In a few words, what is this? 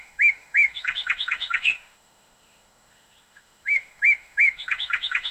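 bird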